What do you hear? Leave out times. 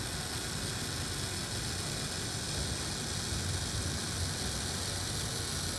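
3Doodler 3D printing pen running while it extrudes ABS plastic.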